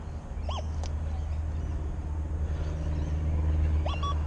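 XP Deus II metal detector in its Relic program giving short target tones as the coil sweeps over test coins and rings: a brief beep at the start, a tone that rises and falls about a second in, and another brief beep near the end, over a low steady hum.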